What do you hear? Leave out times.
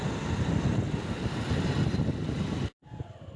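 Wind rushing over the microphone and road noise from a motorcycle riding along a highway, a loud steady noise heaviest in the low range.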